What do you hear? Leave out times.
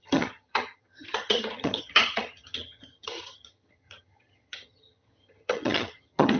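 Scattered light knocks and taps of hard plastic on a baby's high chair: a sippy cup handled on the plastic tray and the plastic footrest being fitted beneath.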